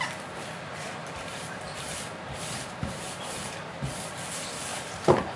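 Baking paper rubbing and scraping as seasoned ground chicken is rolled and pressed out thin between the sheets, with a few small clicks and one sharp knock near the end.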